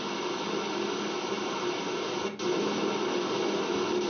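Spirit box radio scan putting out a steady rush of white-noise static, briefly cutting out about two and a half seconds in as it jumps between stations.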